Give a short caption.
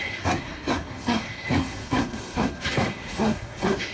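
Narrow-gauge 4-6-0 steam locomotive No. 12 working.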